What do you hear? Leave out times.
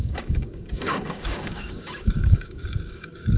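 Fishing reel being cranked to retrieve a lure.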